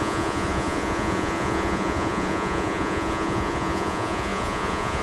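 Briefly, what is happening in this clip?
A steady mechanical hum and hiss with one constant low tone, unchanging throughout.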